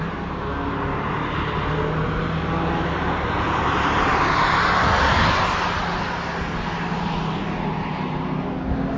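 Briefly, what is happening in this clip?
Cars driving past on a race track.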